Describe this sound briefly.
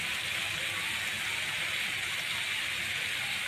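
Chopped banana stem frying in hot oil in a steel kadai, a steady sizzle throughout.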